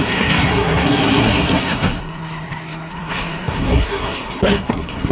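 An aluminium Kazanka boat being pushed off the bank and boarded: a scraping rustle, then heavy thumps of feet landing on the metal hull, the loudest near the end.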